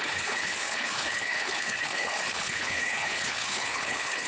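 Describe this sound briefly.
Moulinex electric hand mixer running steadily with a high whine, its beaters churning chocolate cake batter in a bowl.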